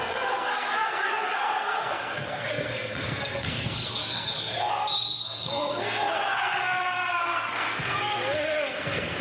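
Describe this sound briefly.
Live basketball game sound in a gymnasium hall: a basketball dribbling on the hardwood floor amid indistinct shouting and chatter from players and onlookers, echoing.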